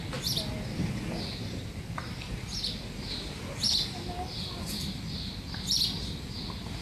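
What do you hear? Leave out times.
A songbird calling repeatedly.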